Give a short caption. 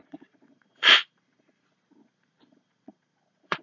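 A sheet of paper rustling as it is handled.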